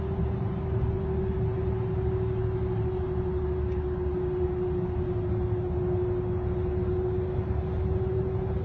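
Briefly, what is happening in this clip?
Steady road and engine noise inside a car's cabin while it travels at speed on a dual carriageway, a low rumble with a constant droning hum over it.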